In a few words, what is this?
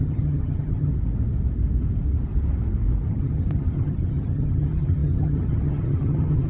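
wind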